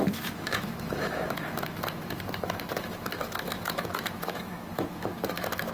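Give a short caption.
Small clicks and taps of a hard clear-plastic toy being handled while powder is added to its chimney through a thin tube.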